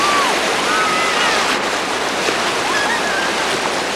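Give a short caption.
Steady roar of a whitewater river rapid, water crashing over rocks and standing waves.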